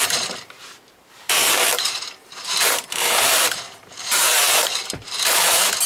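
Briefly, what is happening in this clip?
Brother knitting machine carriage pushed back and forth across the needle bed, knitting row after row.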